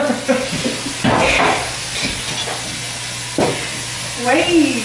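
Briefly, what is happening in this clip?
Kitchen sink tap running with a steady hiss while a cup is filled, with scattered knocks of dishes against the counter and sink.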